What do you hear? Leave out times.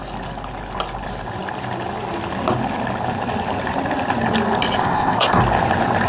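Thick sardine curry bubbling at a boil in a clay pot, growing gradually louder, with scattered sharp pops and clicks.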